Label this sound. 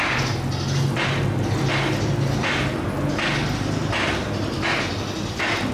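hands shaping meat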